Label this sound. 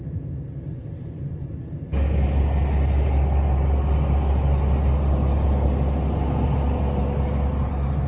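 rumble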